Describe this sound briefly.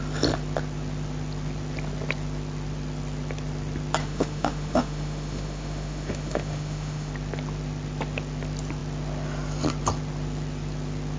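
Drinking from a coffee mug.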